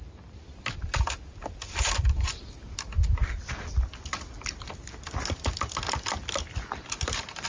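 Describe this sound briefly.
Irregular small clicks, taps and scrapes from handling a .45 caliber flintlock muzzle-loading rifle held upright for reloading.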